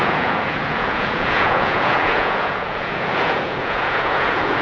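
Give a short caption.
Boeing 747 freighter's four jet engines running loudly on the landing roll on a wet runway.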